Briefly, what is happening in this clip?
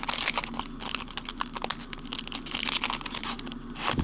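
Foil wrapper of a baseball card pack being torn open and crinkled by hand: a run of small crackles.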